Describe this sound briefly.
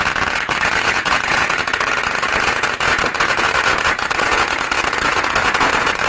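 A 5,000-shot firecracker string going off, a rapid unbroken stream of loud bangs that keeps on without a pause.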